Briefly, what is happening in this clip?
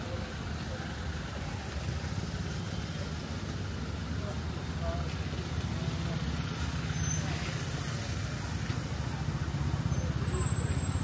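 Night-time city street ambience.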